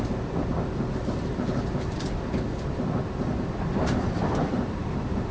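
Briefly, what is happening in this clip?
JR West Limited Express Yakumo train running at speed, heard from inside the carriage.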